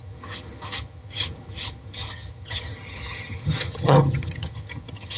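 A wide paintbrush's bristles sweeping across the paper floor lining of a chipmunk cage in short scratchy strokes, about two a second. One loud knock comes a little over three and a half seconds in, followed by soft paper rustling.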